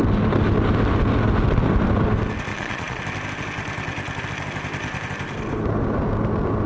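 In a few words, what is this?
motorbike engine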